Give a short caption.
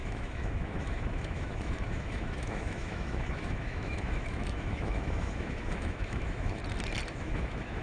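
Steady wind noise on a small action camera's microphone and the low rumble of bicycle tyres on pavement while riding.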